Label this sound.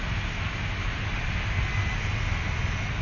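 goose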